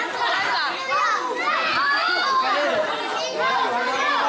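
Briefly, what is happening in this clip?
Crowd of spectators, many of them children, shouting and chattering over one another, many voices at once.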